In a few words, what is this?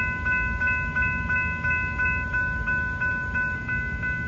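crossing bell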